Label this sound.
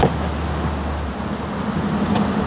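knife chopping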